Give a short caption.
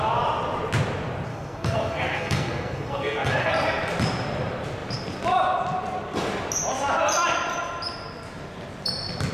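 A basketball being dribbled and bouncing on a wooden indoor court during a game, with players' voices calling out in a large hall.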